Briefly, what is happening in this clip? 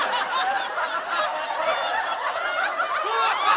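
A crowd laughing, many voices overlapping, starting abruptly just after a sharp click.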